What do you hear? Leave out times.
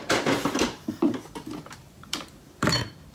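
Clicks and light knocks of small makeup items being moved about while someone rummages for an eyeshadow primer.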